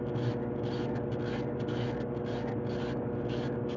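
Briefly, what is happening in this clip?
Brastemp BWK12 top-load washing machine in its spin cycle: the basket spinning at speed with a steady motor hum and whir.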